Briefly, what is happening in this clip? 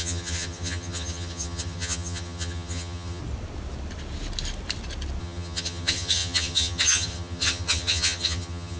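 Small steel parts of a Vespa engine's clutch being handled and fitted by hand: light metallic clicks and scrapes coming in several irregular flurries.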